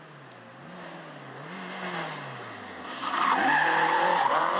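Rally car approaching, its engine revving up and down through the gears and growing louder, then its tyres squealing loudly from about three seconds in as it takes the corner.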